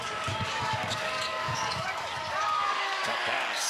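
A basketball being dribbled on a hardwood court, with sneakers squeaking and a steady arena crowd murmur underneath. A brief sharp noise comes near the end.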